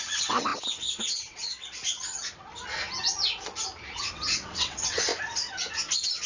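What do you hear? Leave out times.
Parrots in an aviary, sun conures among them, calling in a dense stream of short high chirps and squeaks, with a few sliding whistles.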